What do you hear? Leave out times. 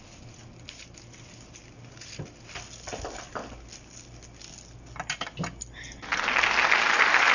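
Hand-handling sounds of bouquet-making: foil-wrapped chocolates on sticks rustling and clicking, with scattered small crinkles and taps.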